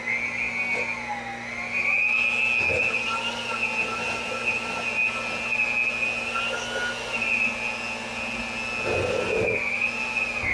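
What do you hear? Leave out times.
Electric hand mixer mashing boiled potatoes, its motor whine repeatedly dipping in pitch as the beaters bog down in the potatoes and rising again as they free up, with a few sharp knocks along the way.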